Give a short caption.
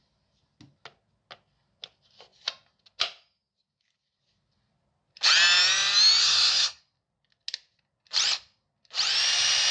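Makita cordless impact driver, fitted with new brushes and a new trigger switch, test-run with no load.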